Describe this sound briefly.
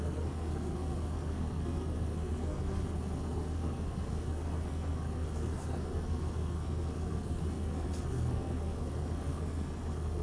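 PAZ-32054 bus engine idling steadily while the bus stands still, heard from inside the passenger cabin as an even low hum.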